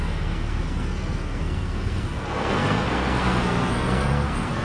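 BMW 328i's inline-six idling steadily, heard close to its twin exhaust tips. About halfway in, a vehicle passing on the road adds a swelling rush and a low drone that fade near the end.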